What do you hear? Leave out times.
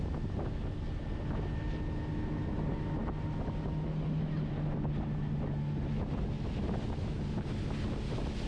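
Motorboat engine running at a steady pitch under heavy wind buffeting the microphone.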